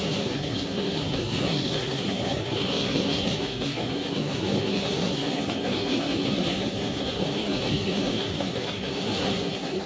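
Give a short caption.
Freight train of covered hopper grain cars rolling past: a steady, loud run of steel wheels clattering along the rails.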